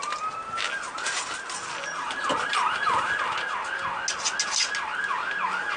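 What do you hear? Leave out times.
Emergency vehicle siren.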